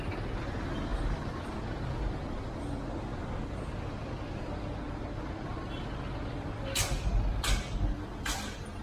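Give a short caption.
Steady road and engine rumble of a moving vehicle.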